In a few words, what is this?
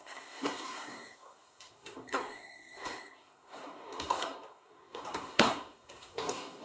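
smoke alarm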